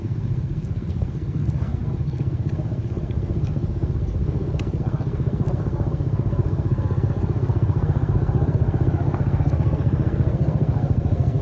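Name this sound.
engine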